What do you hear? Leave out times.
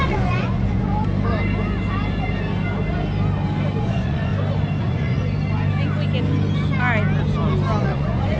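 Engine of a motorized river raft running with a steady low hum, under passengers' chatter and children's voices.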